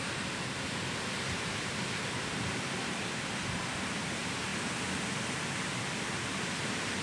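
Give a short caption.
Steady rushing hiss of a storm's strong wind and rain, even and unbroken.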